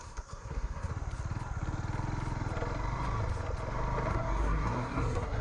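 Motorcycle engine pulling away and gathering speed, its rapid firing pulses getting steadily louder.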